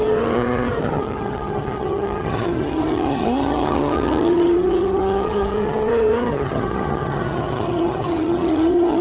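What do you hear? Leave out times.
600cc micro sprint's motorcycle engine at racing speed on a dirt oval.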